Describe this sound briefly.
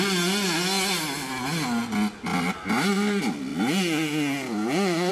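Yamaha YZ125 two-stroke dirt bike engine revving in repeated throttle bursts, its pitch rising and falling over and over under load on a slippery climb.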